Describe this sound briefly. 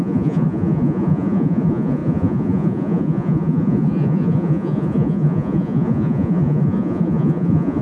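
Steady cabin noise of an Airbus A320 airliner in cruise: an even low rush of airflow and engine drone heard inside the cabin, holding constant in level and pitch.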